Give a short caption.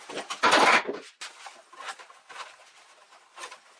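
Hemp cord being worked by hand around steel upholstery coil springs: scattered rustling and small clicks as the cord rubs over the coils and is knotted.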